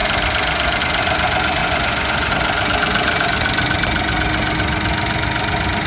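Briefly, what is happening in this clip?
Honda Acty kei truck's under-bed three-cylinder engine idling steadily, heard close through the open engine hatch in the load bed.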